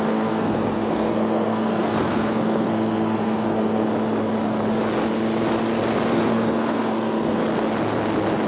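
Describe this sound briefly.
GWS Slow Stick RC plane's electric motor and propeller, recorded by a camera on the airframe.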